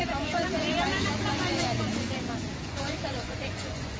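A woman speaking into news microphones, with a steady low rumble of street traffic behind.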